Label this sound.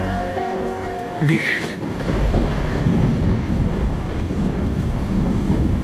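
thunderstorm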